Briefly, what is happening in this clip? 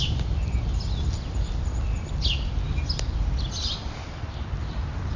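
Small birds chirping in short, high, scattered calls over a faint low rumble of outdoor background noise.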